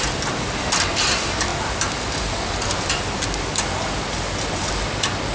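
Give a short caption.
Scattered sharp clicks and ticks at a charcoal grill where live mantis shrimp lie on the metal grate and are handled with metal tongs, irregularly spaced over a steady low rumble.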